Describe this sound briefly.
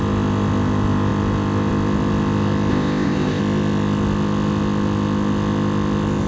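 Mercury 3.5 hp single-cylinder four-stroke outboard motor driving a small boat.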